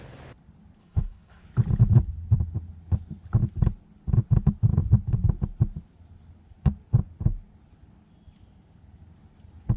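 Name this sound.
kayak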